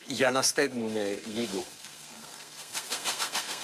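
A voice speaks briefly, then a woven plastic sack rustles and crinkles as freshly picked helichrysum flowers are shaken out of it onto another sack, in a quick run of crisp rustles, about six a second, near the end.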